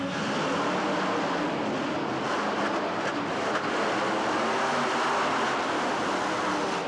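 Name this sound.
monster truck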